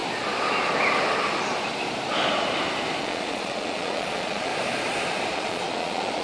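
Steady hiss of a breeze rustling through the garden's trees and bushes, with faint bird chirps.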